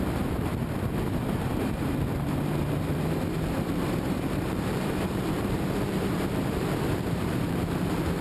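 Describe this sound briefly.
Motorcycle engine heard from the bike itself, accelerating through the gears.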